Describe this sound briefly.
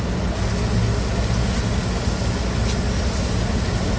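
Codecasa 51 motor yacht's engines running with a steady low hum as it eases stern-first into its berth.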